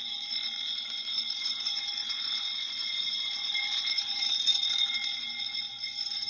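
Wheelock fire alarm bell and horn-strobes sounding together without a break, a steady ringing alarm tone: the pre-discharge alarm of an FM-200 fire suppression system.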